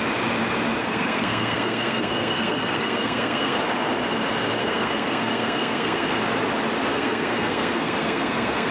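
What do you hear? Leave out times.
R160 subway train pulling into an underground station and running along the platform.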